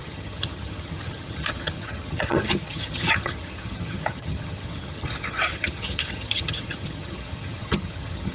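A square of paper being folded by hand against a tabletop: faint rustling with scattered sharp crackles and taps as the fold is pressed and creased.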